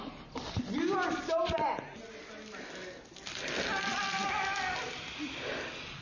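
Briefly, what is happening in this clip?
Voices without clear words: short vocal sounds.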